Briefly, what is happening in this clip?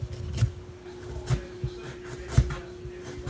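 Kitchen knife slicing a garlic clove on a cutting board: about six irregular knocks of the blade on the board, with a faint steady hum underneath.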